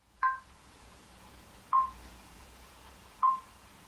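Three short ringing pings, one clear note each, evenly spaced about a second and a half apart, each dying away quickly; the first carries a higher second note. A faint low hum runs underneath.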